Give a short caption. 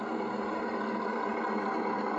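BEIER USM-RC sound module in a 1/10-scale RC Kirovets K-700 tractor playing a diesel tractor engine sound, running steadily, through a small speaker with no deep bass.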